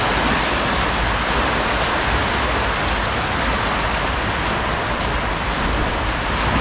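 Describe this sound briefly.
Small sea waves lapping and washing up the sand at the water's edge, a steady rushing hiss that swells a little now and then.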